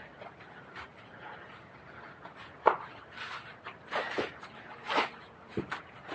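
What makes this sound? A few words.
jacket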